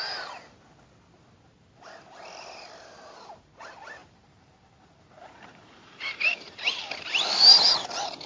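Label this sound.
RC car motor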